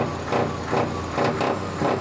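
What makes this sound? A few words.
truck engine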